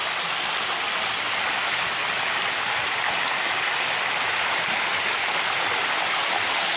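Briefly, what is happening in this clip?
Steady rushing and splashing of water in a resort lazy river pool, with a small rock waterfall spilling into it.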